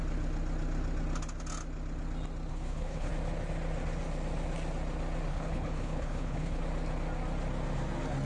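Medium bus's engine idling steadily, heard from inside the cabin while the bus stands at a stop. There is a brief rattle about a second in, and the engine note shifts slightly near the end.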